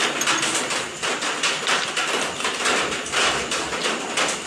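Irregular light clicks and taps of hands handling the metal fittings and bolts around a motorcycle's rear brake master cylinder, over a steady background hiss.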